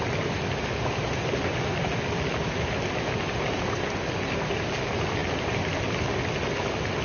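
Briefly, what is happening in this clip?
Light rain pattering steadily outside a window, faint and even, with a few scattered louder drops.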